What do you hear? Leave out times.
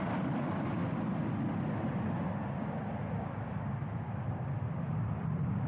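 Aircraft engine noise.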